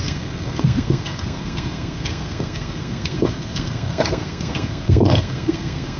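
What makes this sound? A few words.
silence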